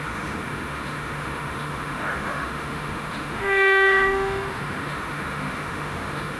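Railway locomotive horn sounding one short blast of about a second on a single steady note.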